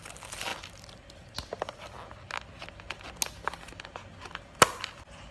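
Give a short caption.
Hands working the lid off a paper cup and pulling out a foil sachet of hot chocolate powder: irregular crinkling and rustling of the foil and packaging with sharp clicks.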